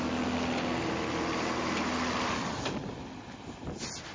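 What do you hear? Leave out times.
Two-car Uerdingen-type diesel railbus passing close by, its underfloor diesel engine running loudly and steadily with a low hum.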